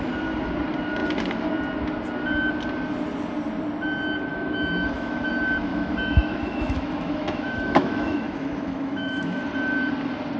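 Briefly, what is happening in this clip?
Heavy forestry machines' diesel engines running steadily as a swing-boom skidder works.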